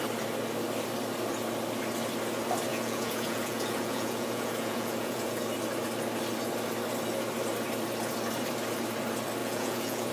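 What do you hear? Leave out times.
Steady rush of water from an aquarium's circulation, a pump or filter keeping the water moving, with a steady hum running under it.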